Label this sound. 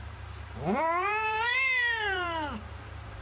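cat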